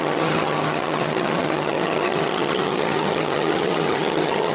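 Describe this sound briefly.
Keihan Railway electric commuter train running past the platform at speed: a steady, loud rush of wheels on rail with a faint motor hum underneath.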